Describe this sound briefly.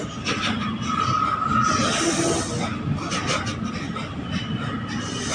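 Several people doing kapalabhati breathing: short, forceful exhalations snorted out through the nose, faint and uneven as each person keeps their own pace.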